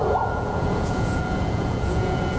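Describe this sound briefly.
Container-port cargo machinery: a steady low drone with a few held hums from the gantry cranes and quay equipment.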